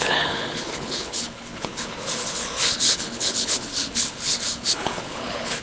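Watercolour brush stroking and flicking on paper in a quick run of short strokes, busiest from about two to five seconds in.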